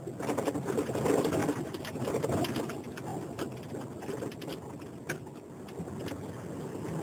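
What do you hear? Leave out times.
Engine drone and road noise heard inside the cabin of a moving vehicle, with a few sharp knocks from bumps in the road.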